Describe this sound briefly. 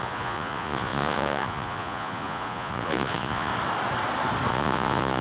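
Steady noise of an inner tube sliding fast down a plastic-tiled slide, with wind on the microphone and a few light bumps.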